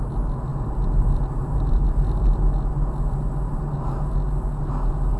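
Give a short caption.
Ford Mustang driving.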